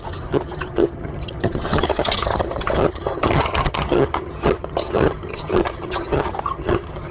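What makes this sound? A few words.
eating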